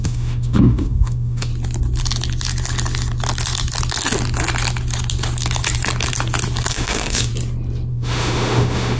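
Foil wrapper of a hockey card pack crinkling and tearing as it is opened, a dense run of crackles through the middle. A single knock about half a second in.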